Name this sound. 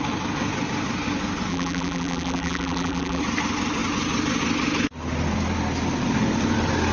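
backhoe engine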